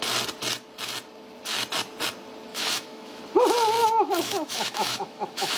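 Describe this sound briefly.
Stick-welder arc struck with a sparkler as the electrode, crackling and sputtering irregularly, over a steady hum.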